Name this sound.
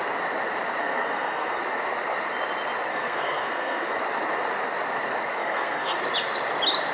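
bird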